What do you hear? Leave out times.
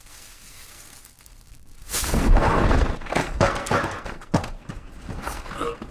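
Plastic bags crinkling and rustling as a hand rummages through them.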